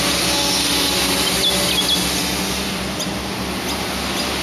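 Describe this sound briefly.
Diesel engines of a Caterpillar 315D L excavator and a Caterpillar 725 articulated dump truck running.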